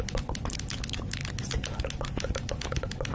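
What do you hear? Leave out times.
Close-miked ASMR tapping and scratching by fingers and small tools: a dense, irregular stream of quick clicks and crackles.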